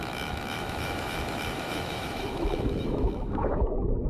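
Wind and breaking surf with a steady high whine over them. About three seconds in this gives way to the muffled, low rush of shallow surf heard underwater.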